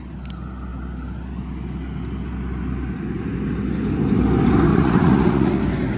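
A road vehicle passing on the highway: its tyre and engine noise grows louder, peaks about four and a half seconds in, then fades away.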